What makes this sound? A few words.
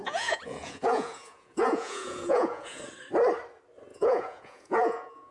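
dog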